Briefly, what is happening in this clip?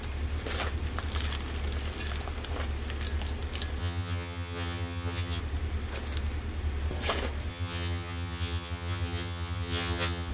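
Hands crushing and squeezing crumbled pieces of a boiled, dyed gym chalk block in a metal bowl: dry, irregular crunching and crackling with a few louder crunches, over a steady low hum.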